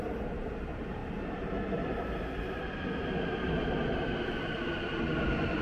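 Subway train running and slowing, its motor whine falling steadily in pitch over a rumble of wheels on rail.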